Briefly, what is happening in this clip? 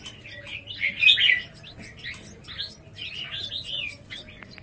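Red-whiskered bulbuls at the nest while the parents feed the nestlings: a steady run of rapid, high chirps.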